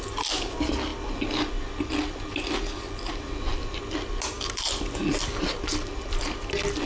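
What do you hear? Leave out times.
Mouth sounds of a person eating rice and mutton curry by hand.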